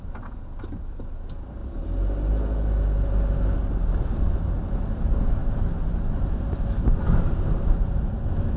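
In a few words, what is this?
vehicle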